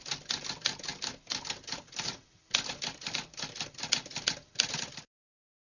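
Typewriter being typed on, rapid keystrokes clacking with a brief pause a little before halfway, stopping abruptly about five seconds in.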